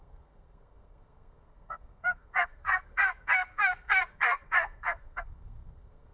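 A turkey call sounding a series of about a dozen hen yelps, about three a second, building up and then tapering off over roughly three and a half seconds. It is a calling sequence meant to draw an answering gobble from a tom. Low wind noise sits under it.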